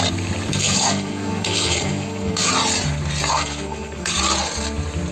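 Metal spatula stirring thick dodol mixture in a metal pan as it cooks down, a wet slopping and scraping with a few sharp scrapes of metal against the pan.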